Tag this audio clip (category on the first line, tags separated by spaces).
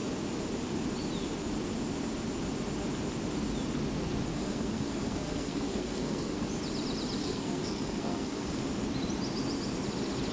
Soundscapes > Nature
phenological-recording raspberry-pi nature sound-installation modified-soundscape weather-data natural-soundscape Dendrophone alice-holt-forest artistic-intervention data-to-sound soundscape field-recording